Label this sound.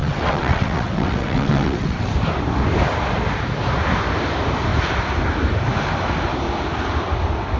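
jet engine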